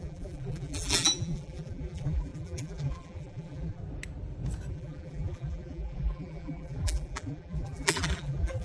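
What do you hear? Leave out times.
Small sharp metallic clicks and taps of precision tools on an iPhone 11's internal brackets and connectors, over a steady low rumble.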